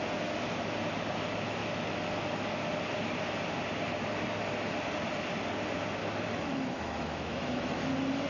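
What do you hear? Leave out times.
Diesel engine of a motor grader running as it drives through floodwater, over a steady loud rushing noise.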